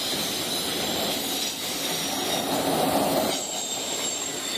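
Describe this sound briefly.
Autorack freight cars rolling past on steel rails in a steady rumble, with a thin, high-pitched wheel squeal that comes and goes several times.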